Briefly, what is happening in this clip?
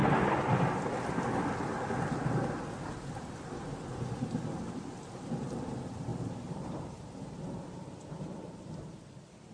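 Rolling thunder over rain: a long rumble, the tail of a thunderclap, that slowly fades away.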